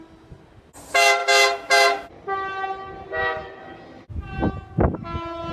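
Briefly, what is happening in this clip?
British railway two-tone train horns, sounded by a succession of different locomotives and multiple units in short blasts and pairs of notes.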